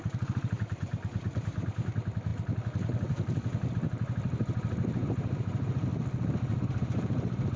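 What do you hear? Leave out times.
Steady rushing of muddy floodwater pouring over a concrete dam spillway and churning down the river below.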